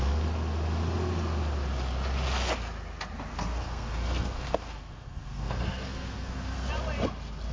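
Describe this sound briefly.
Jeep engines running at low revs as the Jeeps crawl over rocks, a deep rumble that rises and falls in steps, with scattered knocks.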